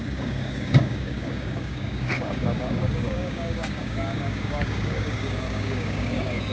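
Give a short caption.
A vehicle engine idling steadily.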